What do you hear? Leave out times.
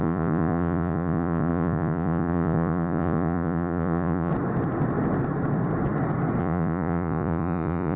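Steady cabin roar of a jet airliner in flight, the wing-mounted jet engines and rushing airflow heard from inside the cabin as an even, unbroken rumble.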